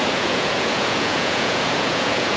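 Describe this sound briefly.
Mountain stream rushing over boulders in small cascades: a steady rush of water.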